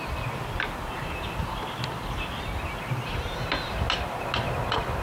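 A series of sharp clicks or taps, about two or three a second, starting a little past halfway, over a faint steady outdoor background.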